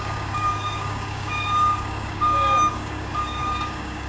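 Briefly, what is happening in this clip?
Telehandler's backup alarm beeping in a steady, evenly spaced series, with the machine's engine running low underneath as it moves.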